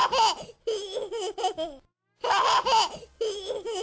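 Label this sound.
laughter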